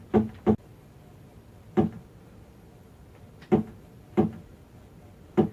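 Stepper motor driving a CNC-converted mini mill's X-axis table in single jog steps: seven short clicks at uneven intervals, one for each incremental move in step mode.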